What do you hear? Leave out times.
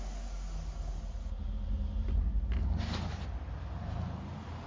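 Mercedes-Benz SL63 AMG's V8 engine accelerating through the gears: a series of rising engine notes, each dropping back at an upshift.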